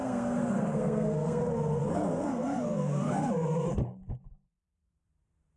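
FPV racing quadcopter's four 2306 brushless motors and 5-inch three-blade props whining, their pitch rising and falling with the throttle, recorded on the quad itself. About three and a half seconds in, the quad hits the grass with a few knocks, the motors cut out, and only a faint hiss is left.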